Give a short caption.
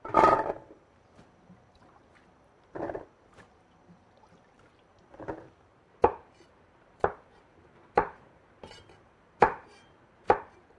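Knife chopping on a chopping board.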